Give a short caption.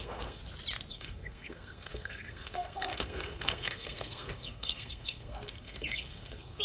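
Ducklings foraging: faint, scattered short high peeps with soft clicks and rustles from pecking at the ground.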